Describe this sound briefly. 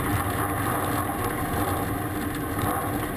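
Engine and propeller of a Zenair CH 701 light aircraft running steadily at low power through the landing roll and taxi on a grass strip, a constant low drone.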